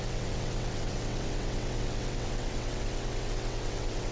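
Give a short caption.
Steady electrical hum and buzz under an even hiss, unchanging throughout, with no other sounds from the action.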